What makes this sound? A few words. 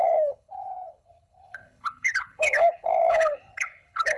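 dove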